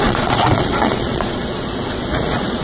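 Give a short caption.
Plastic lenticular cards being handled and set down on a wooden table.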